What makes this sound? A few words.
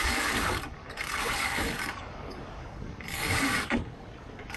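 winch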